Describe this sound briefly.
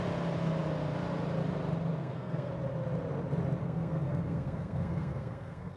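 In-cabin sound of a Rimac Nevera R electric hypercar at full throttle at very high speed: a loud, steady rush of wind and tyre noise with the faint whine of its electric motors.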